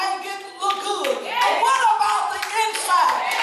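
A woman's voice through a microphone, preaching in a half-sung, chanted delivery with held notes that slide in pitch, over hand-clapping.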